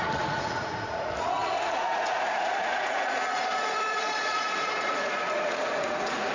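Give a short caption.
Futsal being played in a sports hall: a ball being kicked and bouncing on the hard court, and players calling and shouting, all echoing in the large hall.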